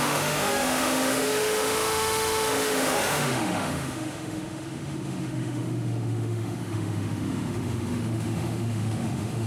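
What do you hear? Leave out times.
Stage 1 LQ9 6.0-litre LS V8 with a small cam, running on an engine dyno.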